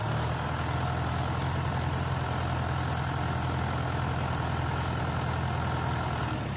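Diesel engines of two Mahindra tractors, a 475 DI and a Yuvo 415, running steadily as they pull against each other in a tractor tug of war, easing slightly near the end.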